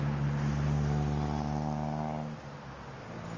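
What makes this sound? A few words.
traffic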